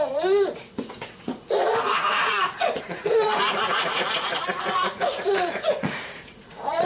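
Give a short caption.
Infants laughing hard: long belly laughs in repeated fits.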